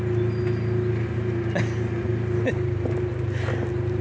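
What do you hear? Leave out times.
Polaris RZR 1000's engine running steadily while the machine sits high-centred on its frame, stuck on a dirt mound.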